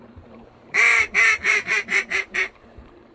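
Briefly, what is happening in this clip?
Hand-blown mallard duck call: a run of about seven quacks, each shorter and quieter than the last, calling to ducks flying overhead.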